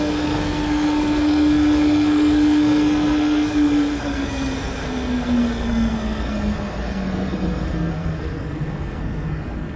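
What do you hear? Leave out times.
The 4.5 kW air-cooled spindle of a 1325 CNC wood router whines at a steady pitch over a rushing fan noise.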